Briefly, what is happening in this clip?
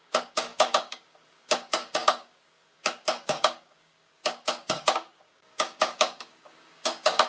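Wooden mallet striking a wood-handled chisel to chop a mortise in a pale wooden chair frame clamped to the bench.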